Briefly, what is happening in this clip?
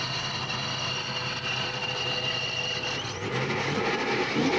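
Supercharged Dodge pickup engine idling with a low pulsing rumble and a steady high whine.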